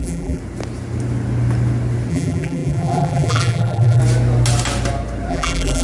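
A spoon clinking and scraping against a steel plate a few times, from about halfway in, as potato masala is scooped out, over a steady low hum.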